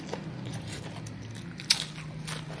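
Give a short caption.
Close-up chewing of a mouthful of rice and water spinach, wet mouth sounds with scattered crisp crunches.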